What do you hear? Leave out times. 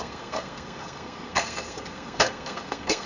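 Light metallic clicks and clinks as a chained cotter pin is worked through the stainless-steel lid bracket of a TE-200 passive air sampler to lock the lid shut. There are several small ticks.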